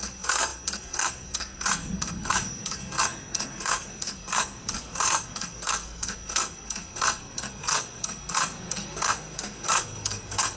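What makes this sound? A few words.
clock escapement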